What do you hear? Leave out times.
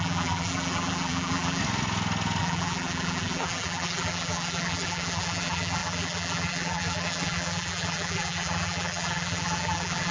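Mini tiller's small petrol engine running under load as its rotary tines churn through hard, sticky soil. The engine note wavers up and down a few times.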